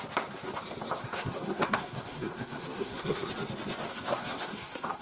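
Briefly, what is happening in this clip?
Several wax crayons scribbling on paper in quick, irregular scratchy strokes as bear fur is coloured in.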